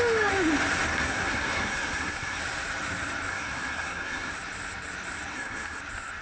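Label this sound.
motorcycle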